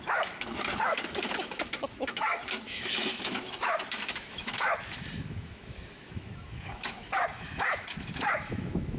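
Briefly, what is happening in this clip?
Pit bull barking repeatedly in short, sharp barks at irregular spacing while it goes at a lawn mower that is not running.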